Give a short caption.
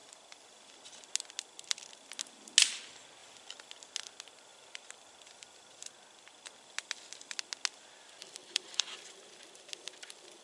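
Small campfire of split birch logs crackling, with irregular snaps and pops.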